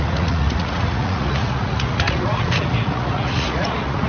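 Steady low hum of an idling car engine under faint background chatter.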